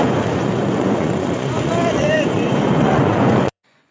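Wind buffeting the microphone on a moving motorbike carrying riders, with engine and road noise beneath; a brief voice is heard about two seconds in. The sound cuts off abruptly near the end.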